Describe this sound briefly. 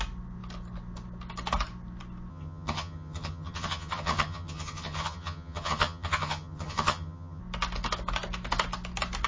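Typing on a computer keyboard: several bursts of quick key clicks with short pauses between them, over a steady low hum.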